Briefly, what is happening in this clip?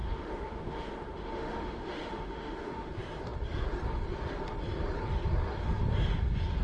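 Wind rushing over an action camera's microphone on a bicycle ridden at about 30 mph.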